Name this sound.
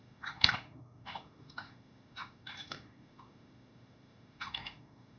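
computer mouse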